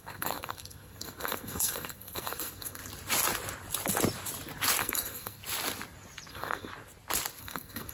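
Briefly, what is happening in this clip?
Footsteps walking over a dry forest floor.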